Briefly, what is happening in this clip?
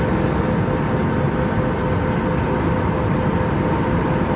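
Airbus A320 cabin noise in cruise: a steady roar of engines and rushing air, with a faint constant hum running through it.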